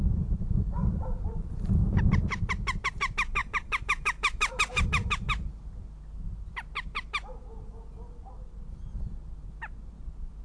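Northern goshawks calling while mating: a rapid, evenly paced kek-kek chatter of about eight calls a second for several seconds, then a short burst of four more. A low rumble runs under the first half.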